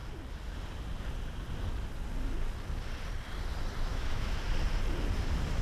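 Wind buffeting the microphone as a skier runs downhill: a steady low rumble. A hiss of skis sliding over snow grows louder from about one and a half seconds in.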